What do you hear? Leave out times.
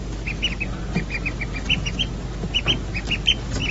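Ducklings peeping.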